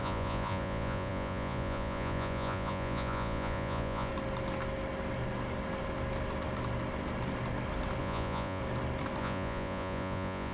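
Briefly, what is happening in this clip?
Typing on a computer keyboard.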